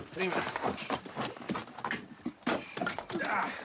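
Scattered sharp knocks of wood on wood as a hatchet and a log of firewood are handled on a chopping block to split kindling, mixed with people's voices.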